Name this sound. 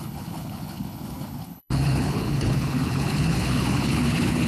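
SUV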